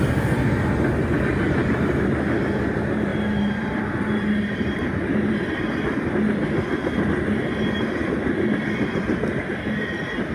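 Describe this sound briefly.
Freight train passing close by.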